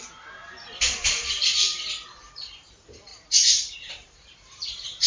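Audience cheering and screaming with shrill cries, in several short bursts, the loudest near the end.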